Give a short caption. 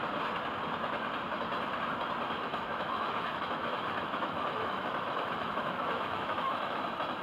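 Florida East Coast Railway freight cars rolling past close by.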